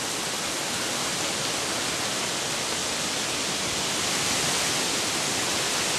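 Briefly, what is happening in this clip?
Cyclone wind and heavy rain in a steady, loud hiss.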